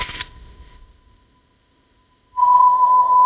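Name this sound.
test tone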